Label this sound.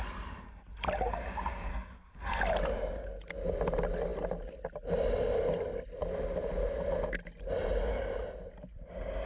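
breathing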